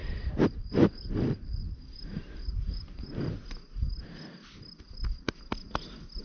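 Insects trilling: an even, high-pitched pulsing note runs on steadily, with low rumbles and scattered clicks and knocks beneath it.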